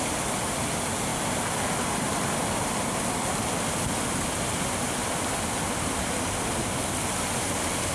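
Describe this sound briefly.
Water from a large fountain's jets and spouts splashing into its basin: a steady, even rush.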